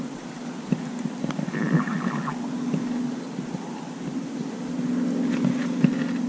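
Fishing reel cranked slowly on a lure retrieve: a low, uneven whirr of the reel's gears with small clicks, louder in the second half.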